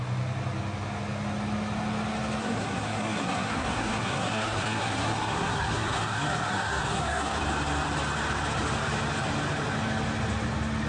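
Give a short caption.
Kantō Railway KiHa 2400-series diesel railcar (KiHa 2403) pulling away from a station: the diesel engine revs up as it starts off.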